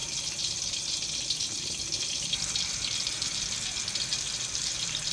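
Hot cooking oil sizzling steadily, a continuous high hiss with fine crackles.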